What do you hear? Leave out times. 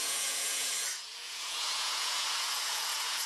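Handheld angle grinder with a diamond blade dry-cutting granite: a steady, high grinding noise.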